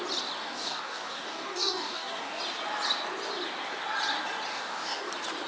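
Feral rock pigeons cooing, low coos repeating about every second and a half, with small birds chirping high over a steady background hiss.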